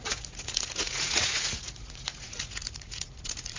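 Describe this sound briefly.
Plastic trading-card pack wrappers crinkling and tearing open in several loud bursts, with quieter rustling of cards being handled and stacked in between.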